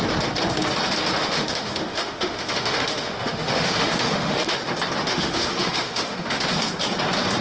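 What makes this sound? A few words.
rain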